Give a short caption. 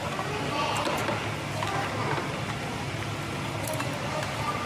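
Scattered light clicks and knocks of parts being handled on top of a Toyota 2AR-FE engine as the valve cover is gripped and moved by gloved hands, over a steady low hum.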